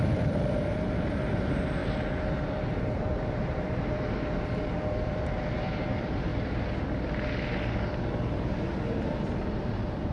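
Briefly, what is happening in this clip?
A helicopter overhead: a steady, unbroken drone with a humming tone in it, under faint voices.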